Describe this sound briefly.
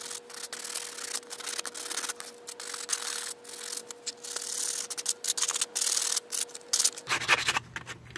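New front brake pads having their edges sanded by hand with 120-grit sandpaper: rapid back-and-forth scratchy strokes with short pauses.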